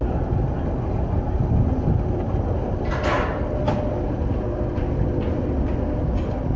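Steady low mechanical rumble of a flight line, with a short rushing swell about three seconds in and a few light clicks after it; the sound cuts out for an instant just after the start.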